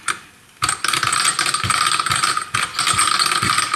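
Small two-cylinder hot-air Stirling engine model running, its metal pistons, cranks and flywheels clattering in a rapid stream of clicks. The clatter starts abruptly about a second in.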